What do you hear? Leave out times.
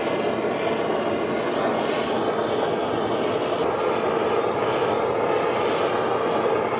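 Hand-held propane torch burning with a steady hissing rush as its flame is played over the wooden atlatl to char it black.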